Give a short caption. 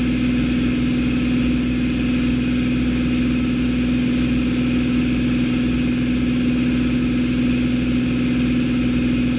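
Single-engine propeller airplane's engine and propeller running steadily in cruise, a loud even drone with a strong low hum, heard inside the cockpit.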